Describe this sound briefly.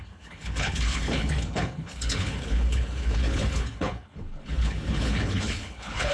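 Rusty exhaust pipe of a Honda CR-V being pulled loose and slid out from under the car, metal clanking and scraping at irregular intervals, with a few sharper knocks.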